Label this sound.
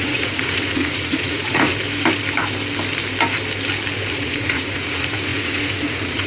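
frying food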